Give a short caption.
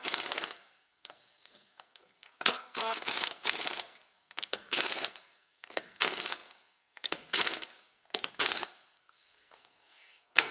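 Impact wrench hammering wheel nuts tight, in about seven short bursts of rapid rattling with pauses between them as it moves from nut to nut.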